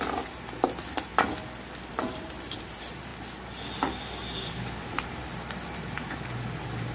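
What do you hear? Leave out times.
Wooden spatula stirring fresh coriander, mint and curry leaves in a kadai over low heat.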